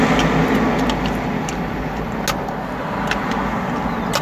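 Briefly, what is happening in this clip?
Road traffic passing outside, heard from inside a parked van's cabin.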